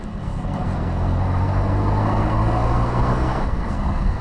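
Suzuki MAX 100 motorcycle's single-cylinder two-stroke engine running at an even pitch as the bike slows; its note breaks off about three and a half seconds in.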